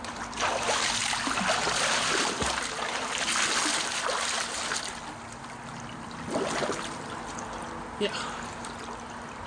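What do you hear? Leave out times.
Water splashing from a swimmer doing front crawl, in several bursts of strokes with quieter stretches between.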